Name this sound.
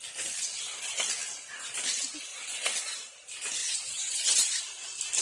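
toy car track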